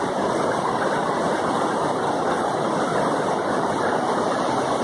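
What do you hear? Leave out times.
River rapids rushing over and between large boulders: a steady, even noise of white water that does not let up.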